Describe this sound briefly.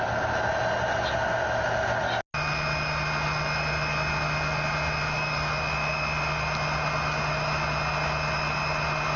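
Tupolev Tu-134A-3's rear-mounted Soloviev D-30 turbofans running at low power during taxi, heard inside the cabin: a steady high whine over a low hum.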